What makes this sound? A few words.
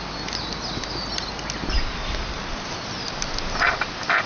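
fire tongs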